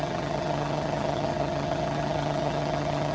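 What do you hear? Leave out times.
Indesit Innex XWA81682 washing machine in its final spin at full speed, 1600 rpm: a steady motor and drum whine over a low hum.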